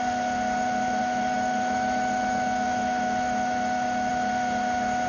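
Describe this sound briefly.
FPV quadcopter's brushless motors and propellers humming steadily in flight, on a 6S battery.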